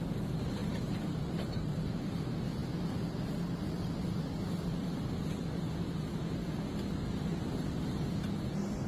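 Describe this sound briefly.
Jute mill machinery running: a loud, steady mechanical din of fibre-processing machines.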